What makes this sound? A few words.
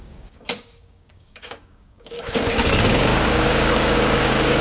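lawn mower engine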